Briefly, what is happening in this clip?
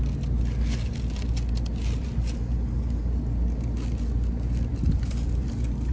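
Fingers scratching and crumbling dry sandy soil in a series of small, irregular crackles while digging out tortoise eggs by hand, over a steady low rumble.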